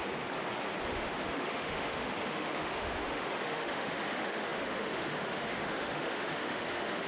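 Steady rush of a fast-flowing river current.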